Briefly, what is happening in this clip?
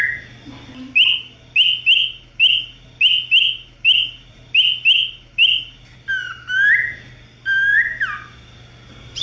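Common iora (cipoh/sirpu) singing a long series of clear whistles. It opens with a long level note that drops away.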